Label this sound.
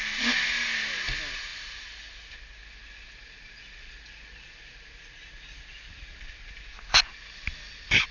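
pickup truck engine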